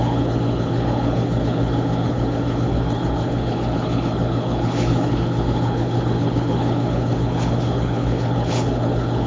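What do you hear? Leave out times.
Sewing machine running and stitching: a steady motor hum with a fast, even pulsing of the needle mechanism, and a few faint clicks.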